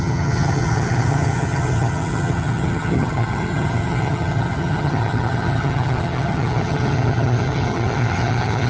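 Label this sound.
diesel engine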